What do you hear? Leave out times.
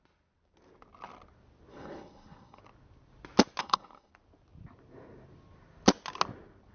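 Paintball markers firing.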